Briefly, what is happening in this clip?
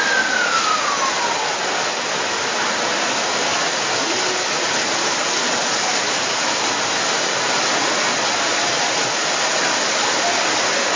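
Heavy rain pouring down in a steady rush, with water gushing from overflowing drain pipes.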